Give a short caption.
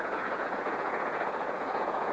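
Steam-hauled passenger train running past and pulling away: a steady rushing rumble of the coaches rolling on the rails.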